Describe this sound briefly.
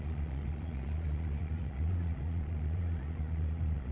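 Parade cars and trucks driving slowly past at low engine speed, a steady low engine rumble.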